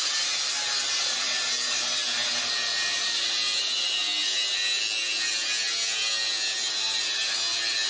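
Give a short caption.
Makita angle grinder grinding down the steel welds on a shopping cart's basket mounts, a steady loud hiss of the disc on metal.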